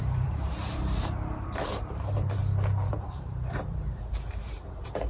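Light clicks, rubs and scrapes from a clarinet and small repair parts being handled and sorted in a tray, a few separate clicks from about one and a half seconds in, over a steady low hum.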